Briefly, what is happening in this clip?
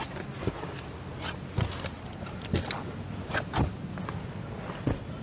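Footsteps through dry leaf litter and soil.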